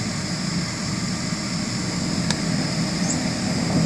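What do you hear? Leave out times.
DHC-6-300 Twin Otter's two Pratt & Whitney Canada PT6A turboprop engines and propellers running, heard from inside the cabin.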